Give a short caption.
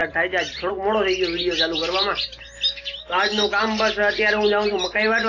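A man talking.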